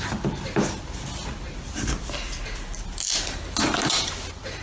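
Scissors snipping through a strip of black adhesive tape: three quick cuts about three to four seconds in, with a few faint handling clicks before them.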